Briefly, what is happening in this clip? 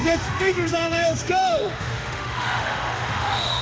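Volleyball hall din: overlapping voices of many players and spectators echoing in a large hall, with volleyballs being hit and bouncing on the sport-court floor. A steady low hum runs underneath, and a few short high tones cut through.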